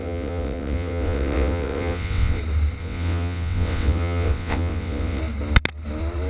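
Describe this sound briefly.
Off-road vehicle engine running on a rocky trail, its pitch rising and falling as the throttle is worked, over a steady low rumble.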